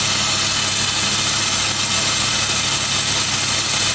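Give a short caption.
Helicopter in flight: loud, steady engine and rotor noise, a high whine over a low drone.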